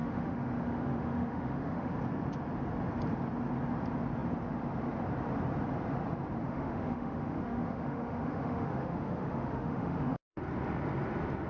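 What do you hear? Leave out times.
Steady roar of a Boeing 737-900ER's passenger cabin in cruise flight: jet engine and airflow noise, with a faint steady hum in the first part.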